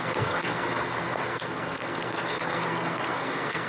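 Close-up chewing of a mouthful of pizza: scattered short wet mouth clicks and smacks, with one louder click about one and a half seconds in.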